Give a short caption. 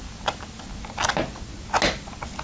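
Clear blue rubbery slime being stretched, folded and pressed between the hands, giving sticky clicks, crackles and small pops.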